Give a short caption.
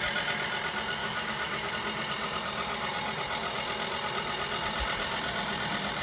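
Home-built remote-controlled lawn mower running steadily as it drives across the grass.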